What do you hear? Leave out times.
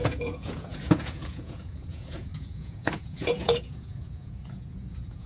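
Five-week-old kittens scuffling and playing on a plastic tarpaulin, cardboard and a rubble floor.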